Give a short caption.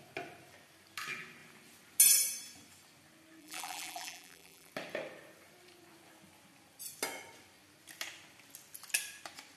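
Steel spoon scraping and knocking in a stainless-steel mixer jar as ground coconut masala paste is scooped out into the curry pot.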